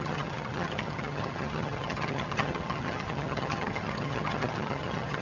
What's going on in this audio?
Soundscapes > Indoors
Interior Rain
Rain hits the skylight in my bedroom. There are two textures: first, the microphone is pointed toward the window, then toward the wall, which produces a muffled sound. * No background noise. * No reverb nor echo. * Clean sound, close range. Recorded with Iphone or Thomann micro t.bone SC 420.